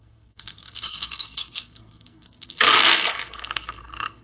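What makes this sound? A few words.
dice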